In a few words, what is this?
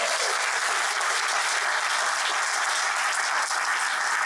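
applause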